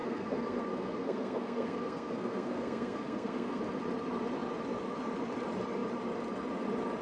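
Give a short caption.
Model diesel locomotives and freight cars running on a layout: a steady diesel engine sound with a constant hum, over the rolling of wheels on the track.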